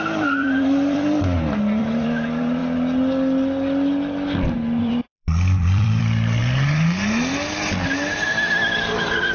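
BMW 1 Series hatchback doing a burnout: the engine revs up and is held high while the spinning rear tyres give a steady high squeal. The revs dip briefly and recover, fall away about four seconds in, and after a short break climb again and hold.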